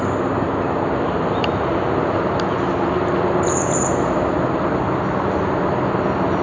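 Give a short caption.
Steady drone of a distant engine over outdoor background noise.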